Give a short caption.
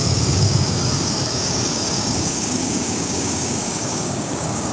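Steady rushing of a swollen, muddy river in flood, its fast turbulent water churning, with an even hiss.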